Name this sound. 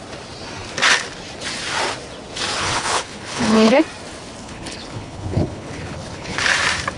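grain handling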